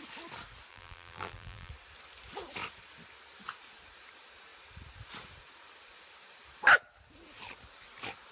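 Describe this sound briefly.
McNab dog barking at a sprinkler's spray.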